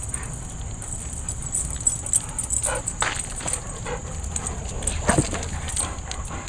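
Bluetick Coonhound close to the microphone, making a few short sniffing or snuffling noises about three seconds in and again, louder, about five seconds in, over a steady low rumble.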